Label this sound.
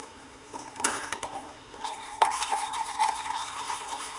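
whisk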